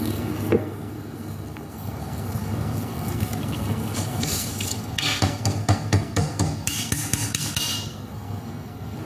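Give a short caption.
Kitchen cooking sounds: water poured into a stone-coated cooking pot.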